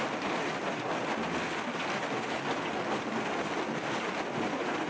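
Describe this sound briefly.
Heavy hail falling on railway tracks, hailstones hitting the stone ballast and rails in a dense, steady, unbroken clatter with no letup.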